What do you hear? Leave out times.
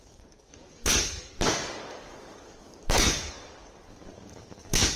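Firecrackers going off one after another.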